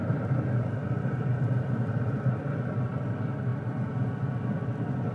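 Steady machine hum and rumble, like a fan motor, from the open pellet grill.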